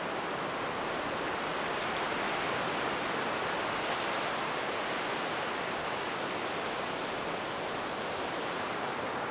Soundscapes > Nature
Calmer North Sea waves rolling onto the shore, steady and relaxing soundscape.